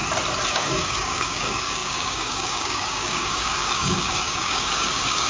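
Chicken-and-carrot fritters frying in hot oil in a pan, a steady sizzle that starts suddenly about a third of half a second in and grows a little louder near the end.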